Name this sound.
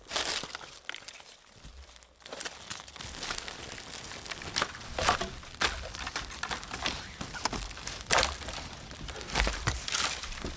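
campfire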